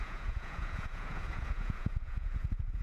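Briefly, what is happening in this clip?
Wind buffeting a camera microphone at high speed, a constant low rumble, under the steady hiss and scrape of skis running over packed snow.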